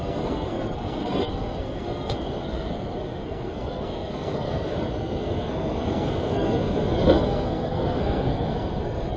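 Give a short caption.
Ocean surf surging and washing over sea rocks, with wind rumbling on the microphone.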